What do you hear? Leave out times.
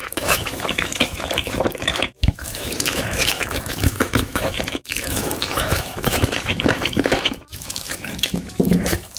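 Close-miked eating: a person biting into and chewing chicken and fries, with crunching and wet, crackly chewing. It breaks off briefly a few times.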